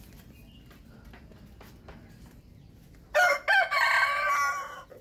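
Rooster crowing once, about three seconds in: two short opening notes, then a longer drawn-out note that fades out after about a second.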